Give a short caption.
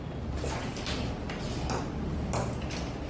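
Unboxing handling of a cardboard box and a battery charger with clamp leads: scattered rustles, scrapes and light knocks as the box is opened and the charger pulled out.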